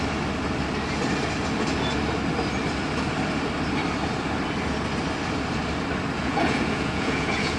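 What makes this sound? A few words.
freight train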